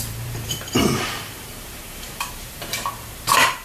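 A few sharp handling clicks and knocks, the loudest about three and a half seconds in, over a low steady hum from the running air-conditioner outdoor unit that fades about halfway through.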